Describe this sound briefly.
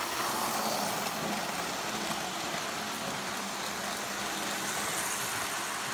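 Three-rail model trains running on tubular tinplate track.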